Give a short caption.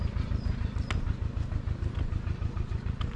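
A vehicle engine running steadily and close by, with a rapid, even low pulsing.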